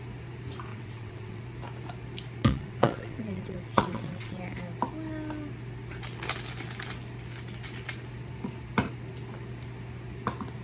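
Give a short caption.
Candied strawberries with a hard sugar coating and plastic snack-container pieces being handled: scattered clicks and knocks.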